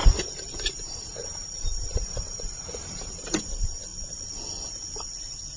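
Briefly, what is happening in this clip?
Scattered clicks and a few dull knocks from handling a landed giant snakehead and metal unhooking tools (lip grip and pliers) on a wooden boat deck, over a steady high-pitched drone.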